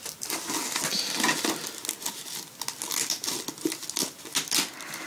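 Thin white plastic protective wrapping crinkling and rustling as hands pull it off a boxed device, in irregular sharp crackles, the loudest near the end.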